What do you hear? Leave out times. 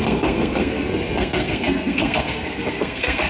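Train passing, its wheels clicking over the rail joints in a steady repeating rhythm, with a low hum in the first part as it approaches.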